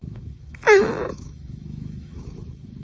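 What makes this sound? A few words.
cat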